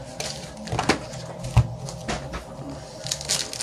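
Trading cards being handled and flipped through by hand on a table: scattered light taps and clicks, the sharpest a little under two seconds in.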